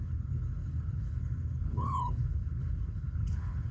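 A young macaque gives one short, high coo about two seconds in; the call rises and then dips slightly in pitch. It sits over a steady low rumble, and a faint click follows a moment later.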